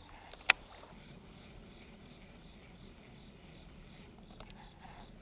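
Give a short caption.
Crickets chirring in a steady, even high drone.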